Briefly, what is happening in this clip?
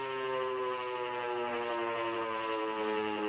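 Swiss MSL-6 civil defence siren, driven by an 11 kW electric motor, sounding the general-alarm wail.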